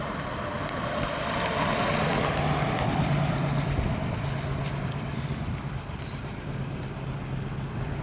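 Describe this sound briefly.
1955 Ford Mainline's 235 cubic-inch inline six running as the car drives around.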